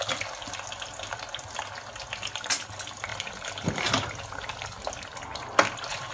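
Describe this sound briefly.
Thinly sliced potatoes frying in a saucepan of hot oil: a steady sizzle, fizzling up nicely, with scattered sharp pops. It starts loudest as the potatoes are tipped in.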